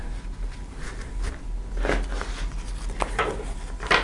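Tarot cards being gathered and squared into a deck on a wooden tabletop: faint, soft handling sounds of the cards with a few light taps, over a low steady hum.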